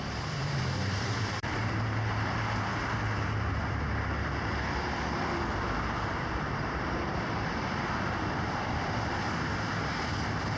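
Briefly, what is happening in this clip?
Road traffic on a city boulevard: cars, motorcycles and buses passing, with a steady low engine drone.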